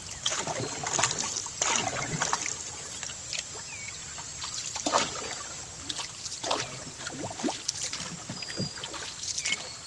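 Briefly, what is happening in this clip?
Small wooden boat being paddled with a single-bladed wooden paddle: irregular splashes of the paddle dipping and pulling through the water, with short knocks in between.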